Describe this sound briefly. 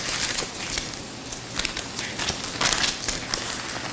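Bible pages being leafed through by hand, a continuous run of papery rustles and crinkles as a passage is looked up.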